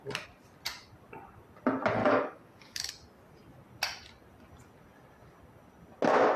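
Chrome steel sockets, an extension bar and a ratchet from a Scheppach TB 217 socket set clinking and clattering against each other and the case as they are handled and put back. About seven separate clinks, with a short cluster about two seconds in and the loudest clunk near the end.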